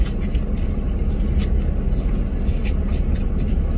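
Scattered light clicks and scrapes of a plastic spoon working a cup of shaved ice, with small eating sounds, over a steady low hum inside the car cabin.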